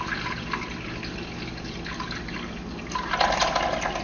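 Hot water being poured from a glass measuring cup into a crock pot's ceramic insert, getting louder in the last second.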